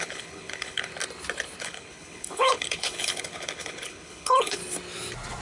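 Small screwdriver with a Torx bit backing out the screws of a plastic remote-controller back cover: faint clicks and ticks throughout, with two brief squeaks about two and a half and four and a half seconds in.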